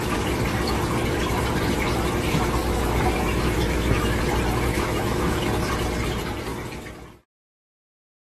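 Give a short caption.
Steady kitchen background noise.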